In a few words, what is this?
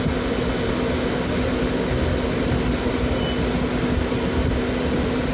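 machinery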